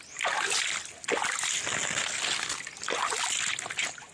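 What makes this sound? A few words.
water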